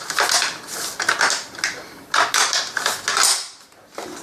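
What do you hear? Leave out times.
M1 Garand's action being worked by hand: a run of sharp metallic clacks and clicks as the operating rod and bolt are cycled.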